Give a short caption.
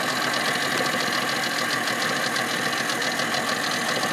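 Boat's outboard motor idling steadily.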